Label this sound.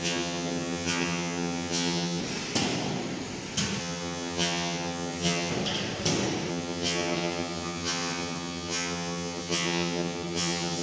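thuds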